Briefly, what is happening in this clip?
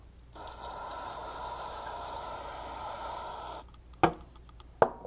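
Aerosol contact cleaner sprayed through its straw onto a circuit board.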